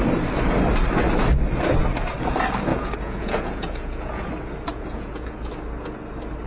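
Road crash: a loud bang as a small truck ahead rolls over, then more heavy knocks and scraping about one and a half seconds in and scattered clattering of debris on the road, over the steady engine and road rumble. The rumble goes on after the clattering dies away, and the sound cuts off suddenly near the end.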